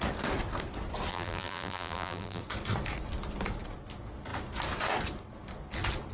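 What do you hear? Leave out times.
Trading-card box and foil packs being ripped open by hand: irregular bursts of tearing and crinkling wrapper, with a few sharp clicks.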